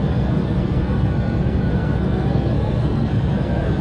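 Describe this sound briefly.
Cabin noise of an Embraer E-170 taxiing: a steady rumble and hum from its two GE CF34-8E5 turbofan engines, heard from a window seat over the wing.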